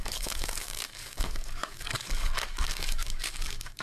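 Foil wrapper of a trading-card pack crinkling and rustling as it is handled, in many small irregular crackles.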